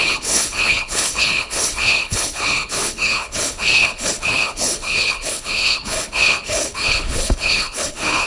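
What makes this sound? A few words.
breathing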